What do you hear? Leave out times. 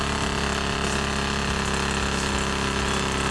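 Sand rail engine running at a steady speed, heard from inside the open cockpit.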